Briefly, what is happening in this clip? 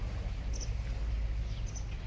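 Outdoor ambience.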